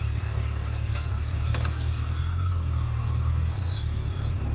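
Yamaha Diversion motorcycle engine idling steadily, growing louder for about a second midway as the bike moves off, with a few light clicks.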